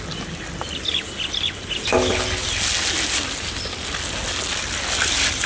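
Birds chirping over faint sloshing as a gloved hand mixes water into flour in a steel bowl, with a short pitched call about two seconds in.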